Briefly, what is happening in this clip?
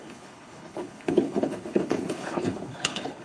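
Scattered small clicks and taps of pop rivets being pushed by hand into the holes of a plastic Scotty rod holder base, with soft handling noise from fingers on the mount.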